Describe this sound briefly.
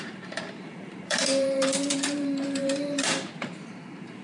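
Plastic clicks and clatter of toy wheelie bins being handled against a plastic toy garbage truck: a couple of single clicks.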